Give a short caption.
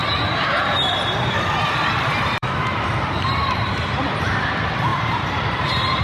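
Crowded volleyball tournament hall: many overlapping voices of players and spectators.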